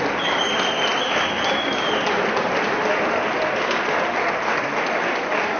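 Audience applause, steady and dense, at the end of an orchestral performance. A thin, high, steady whistle-like tone rises above the clapping for about two seconds near the start.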